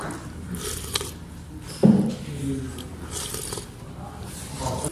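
Slurping udon noodles: two short hissy slurps, about one and three and a half seconds in, with a louder low sound about two seconds in.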